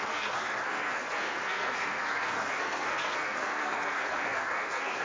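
Audience applauding, a steady round of clapping from a seated crowd in a hall, welcoming a lecturer.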